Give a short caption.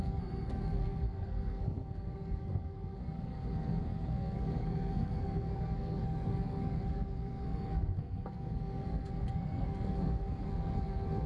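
Airbus A320 cabin noise while taxiing: the engines' steady hum at idle thrust over a low rumble from the wheels rolling along the taxiway. The pitch holds steady, with no spool-up.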